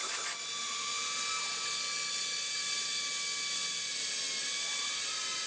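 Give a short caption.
Drill running as it cuts the bore of a wing attach fitting: a steady hiss under a high whine whose pitch sags and recovers several times as the bit loads up in the metal.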